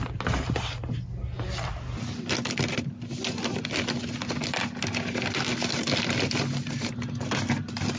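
Clear plastic packaging crinkling and rustling as it is handled, with a sharper crackle about four and a half seconds in.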